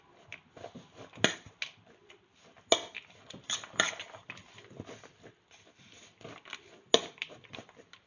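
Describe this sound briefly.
A fork clinks and scrapes against a bowl in irregular sharp clicks while grated zucchini and carrot are stirred.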